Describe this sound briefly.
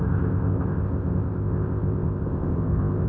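Yamaha Mio scooter's single-cylinder four-stroke engine running steadily while riding, with rushing wind and road noise over it.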